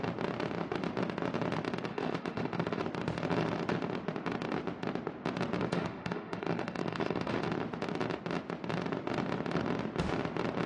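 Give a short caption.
Daytime fireworks barrage: a dense, unbroken rattle of rapid firecracker bangs, with a few deeper booms standing out over it.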